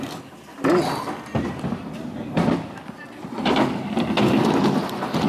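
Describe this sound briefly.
Kick scooters rolling on skatepark ramps, with several sharp clattering knocks as wheels and decks land and strike the ramp surfaces. Voices can be heard in the background.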